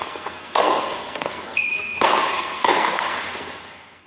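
Intro logo sting: three sharp hits, each with a long echoing tail, and a brief high ping between the first two. The sound fades out just before the end.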